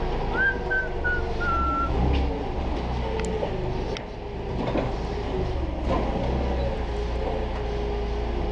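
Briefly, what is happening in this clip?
Forklift running inside a trailer, with a steady low motor rumble.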